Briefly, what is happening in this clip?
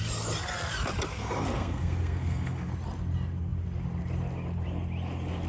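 Arrma Fireteam 6S brushless electric RC car driving across grass and cracked asphalt, its motor and tyre noise swelling and fading as it speeds around, over a steady low rumble.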